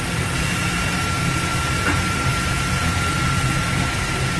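Steady low machine hum with a thin, constant high whine over it, and a faint tick about two seconds in.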